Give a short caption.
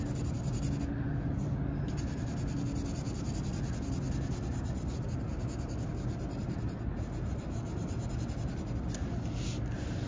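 Pencil shading on paper: the lead rubbed over the sheet in a steady run of scratchy strokes, using the side of the pencil.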